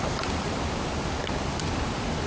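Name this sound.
ticking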